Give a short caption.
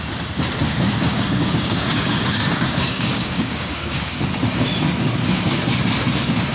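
Freight train of covered hopper cars rolling steadily past, its wheels clacking over the rail joints.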